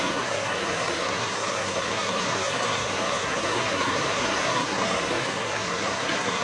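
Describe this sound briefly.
Peterbilt 389 semi truck's diesel engine idling steadily, heard up close.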